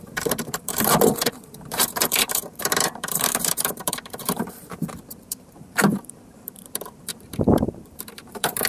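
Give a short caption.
Irregular clinks, knocks and rattles of metal hand tools and an angle grinder being picked up and set down on a car's bare metal floor pan.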